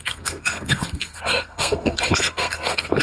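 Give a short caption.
Close-miked eating of chicken feet and rice: a steady run of wet chewing, lip smacking and slurping.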